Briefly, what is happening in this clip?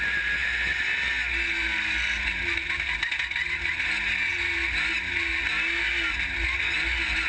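Off-road race buggy's engine heard onboard at full speed.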